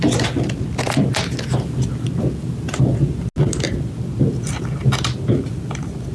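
Trading cards and clear plastic card sleeves being handled: faint scattered clicks and soft rustles as a card is slid into a sleeve.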